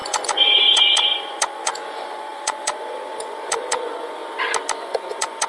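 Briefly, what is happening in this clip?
Computer keyboard typing in irregular runs of clicks over a steady low hum. A few brief high-pitched squeaks come through.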